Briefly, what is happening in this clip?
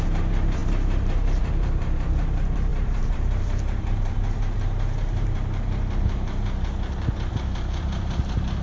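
The International DT466 inline six-cylinder diesel of a 1986 International S1800 school bus idling steadily, shortly after a cold start.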